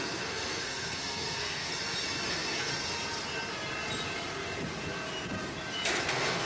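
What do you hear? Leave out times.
Steel wheels of a slow-moving train of loaded rail flatcars rolling past, rumbling, with thin steady squealing tones from the wheels.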